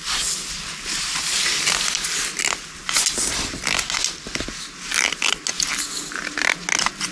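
Irregular scraping and clicking of a finger and thumbnail working along the inside of a gutted cutthroat trout, scraping the bloodline off the backbone.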